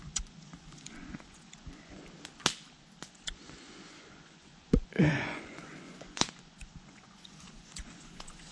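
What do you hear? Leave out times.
Smouldering campfire crackling: scattered sharp pops and snaps at irregular intervals.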